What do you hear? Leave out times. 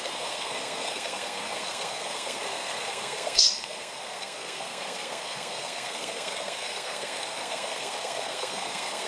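A female double-collared seedeater (coleiro) giving five short, high call notes at irregular intervals.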